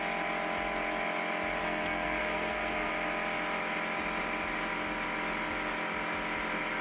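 Air compressor running steadily, pushing air through the hose and clip-on chuck into a Hoosier 11X5.5-6 tubeless tire to seat its bead. The motor's hum and the rushing air hold level.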